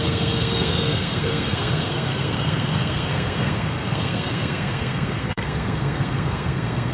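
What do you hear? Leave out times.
Steady low outdoor background rumble, with faint thin high tones coming and going.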